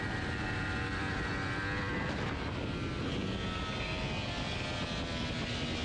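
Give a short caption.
Yamaha R1 inline-four sportbike engine at racing speed.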